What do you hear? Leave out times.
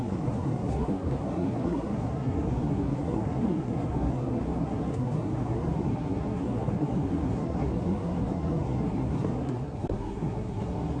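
Steady cabin noise inside a Boeing 777-300ER airliner descending toward landing.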